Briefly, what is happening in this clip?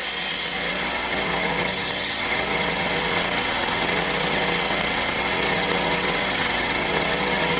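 Bench grinder with a silicon carbide wheel running steadily.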